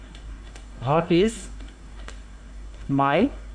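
Computer keyboard typing: a run of light key clicks as a search query is typed. Two short bursts of voice, about a second in and near the end, are louder than the keys.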